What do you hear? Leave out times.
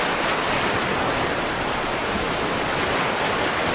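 Ocean surf.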